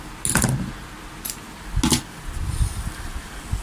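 A few sharp, light clicks and taps from a crochet piece and a crochet hook being handled on a tabletop: the loudest about half a second in, another about two seconds in, and a few fainter ones.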